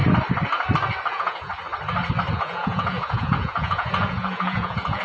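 Perforated metal ladle scraping and turning freshly dum-cooked rice in a metal pot, with irregular low knocks of the ladle against the pot under a steady hiss.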